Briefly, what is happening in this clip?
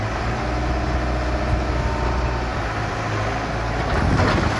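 A Doosan wheeled mini excavator's diesel engine runs, swelling and easing as the hydraulics take load.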